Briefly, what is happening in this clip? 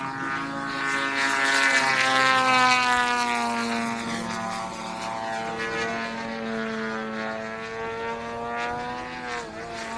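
Pilot-RC Laser 103-inch aerobatic model plane's GP 123 petrol engine with MTW tuned pipes, running throughout. Its pitch swings up and down with the throttle.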